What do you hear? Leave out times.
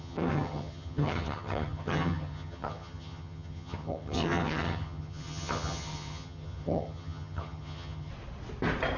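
Long flat leather drive belt being handled and worked off its line-shaft pulleys: a run of irregular knocks, slaps and thumps.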